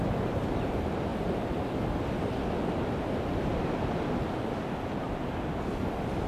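Steady wind rushing over the microphone: an even hiss at a constant level with irregular low buffeting.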